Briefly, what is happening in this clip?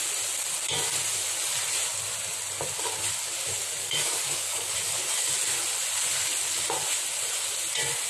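Tomatoes, onions and spice powder sizzling in hot oil in a metal wok while being stirred with a spatula, with a steady frying hiss and occasional knocks and scrapes of the spatula against the pan.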